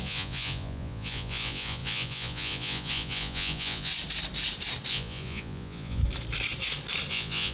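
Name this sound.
sandpaper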